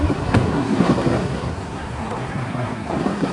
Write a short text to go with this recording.
Recorded with a stereo pair of DPA 4060s and a Sound Devices MixPre-3